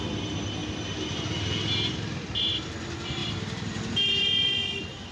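Street traffic rumbling, with vehicle horns tooting several short times and one longer horn blast, the loudest sound, about three and a half seconds in.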